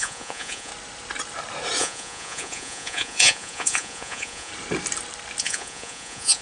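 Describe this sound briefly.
Metal fork clinking and scraping on a ceramic plate while picking up crumbled hamburg steak, with chewing between; a few sharp clinks.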